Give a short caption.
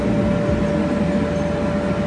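Electric inflation blower of a bounce house running steadily: an even fan noise with one constant hum held throughout.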